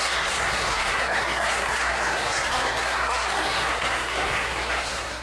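Applause: a small group of people clapping, over a steady low hum.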